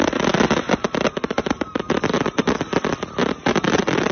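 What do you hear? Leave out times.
Several heavy consumer firework cakes firing together in a continuous barrage: a dense, unbroken run of launch thumps, shell bursts and crackle with no let-up.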